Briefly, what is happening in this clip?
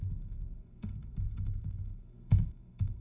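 Typing on a computer keyboard: quick, irregular key clicks.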